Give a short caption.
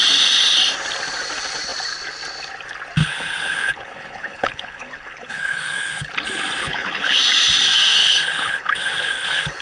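A scuba diver breathing underwater through a regulator: a hissing breath.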